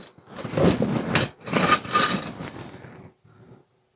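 Scraping against a steel car frame rail in two long strokes, then it stops, as paint is cleaned back to bare metal for welding.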